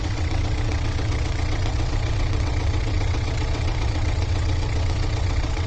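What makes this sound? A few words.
boat engine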